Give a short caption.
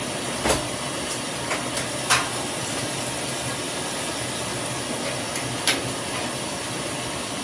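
Top-loading washing machine filling: water running into the tub with a steady hiss.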